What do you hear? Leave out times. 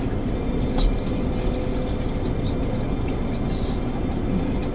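Steady mechanical rumble with a constant hum and a few faint clicks.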